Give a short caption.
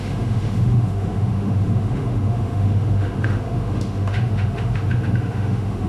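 A steady low mechanical hum, like a kitchen fan or compressor, runs throughout.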